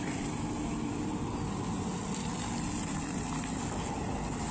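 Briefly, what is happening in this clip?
SANY SY140C tracked excavator's diesel engine running steadily, with bouts of splashing water as its bucket and tracks churn the river and a few short louder knocks.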